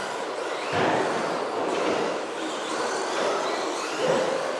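Several radio-controlled stadium trucks racing laps, their motors whining and rising and falling in pitch as they speed up and slow down.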